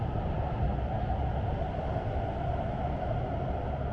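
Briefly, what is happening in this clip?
Steady low rumble and hiss of an underground metro station on Guangzhou Metro Line 18.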